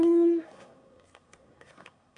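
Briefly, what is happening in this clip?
Small clicks and snaps of a plastic toy package and figure being handled and pulled apart.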